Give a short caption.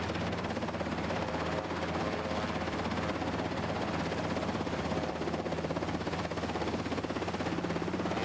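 Helicopter engine and rotor running steadily on the ground, a constant low hum and thrash.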